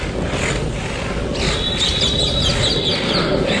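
Oxelo Carve 540 longboard's wheels rolling over rough, patched asphalt with a steady low rumble. From about one and a half seconds in, a bird chirps a quick run of high notes for about two seconds.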